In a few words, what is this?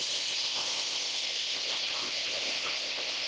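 stream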